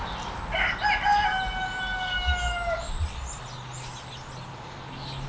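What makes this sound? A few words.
rooster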